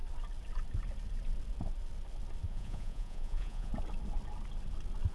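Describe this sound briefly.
Underwater water noise picked up by a submerged camera.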